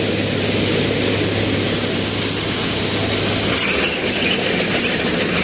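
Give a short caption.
Railway ballast cleaning machine working over the track: a steady, loud mechanical din from its engine and excavating gear in the ballast.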